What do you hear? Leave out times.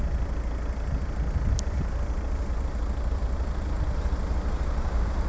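A PZH95 rotary snowplow train, pushed by CFR Class 60 diesel-electric locomotives, approaching along the track.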